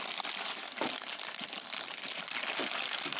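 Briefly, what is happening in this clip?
Clear plastic bags crinkling and rustling as hands handle the bagged parts of a figure and its display base.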